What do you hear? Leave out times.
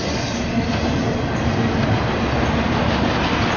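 Intermodal freight cars carrying double-stack containers and highway trailers rolling past close by: a steady loud rumble of steel wheels on rail, with scattered clicks and knocks as wheels cross rail joints.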